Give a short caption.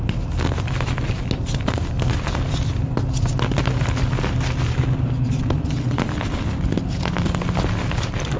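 Hands crushing and crumbling soft blocks of fresh gym chalk: soft powdery crunching broken by many irregular sharp crackles. A low steady hum runs underneath.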